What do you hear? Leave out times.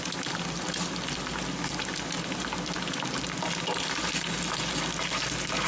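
Two eggs sizzling and crackling in hot oil in a non-stick wok, with frequent sharp pops of spitting oil.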